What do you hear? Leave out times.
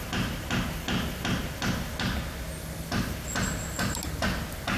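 Chopping on a cutting board.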